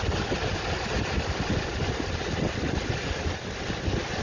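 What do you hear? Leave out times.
Ocean surf breaking and washing around shoreline rocks: a continuous rushing noise with a heavy low rumble, swelling each time a wave comes in and foams over the rocks.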